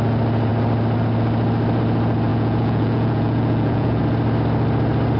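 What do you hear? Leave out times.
Trenitalia regional train's diesel engine running steadily under way, a low drone heard from inside the passenger car, over the even rolling noise of the train.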